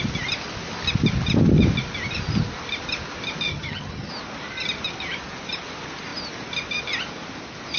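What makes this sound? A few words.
lapwing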